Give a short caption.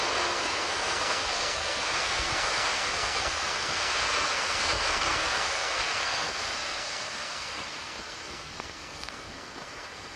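Explosive demolition of a 379-foot reinforced concrete tower block.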